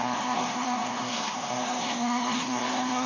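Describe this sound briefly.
Gas-powered two-stroke string trimmer running at a distance, its engine note wavering up and down as the throttle is worked.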